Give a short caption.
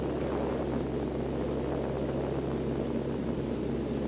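Aircraft engine and propeller heard on board: a steady drone with a constant low hum and an even rush of noise, no change in pitch.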